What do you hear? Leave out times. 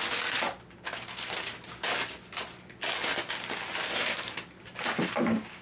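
Tissue paper rustling and crinkling in a string of irregular bursts as a shoe box is opened and its wrapping and a cloth dust bag are pulled out.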